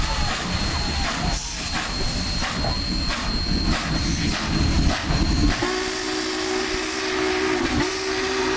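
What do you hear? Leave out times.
Union Pacific 844, a 4-8-4 steam locomotive, pulling away with loud hissing steam and exhaust strokes.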